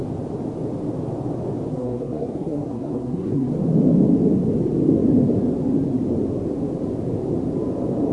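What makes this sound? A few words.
jet engine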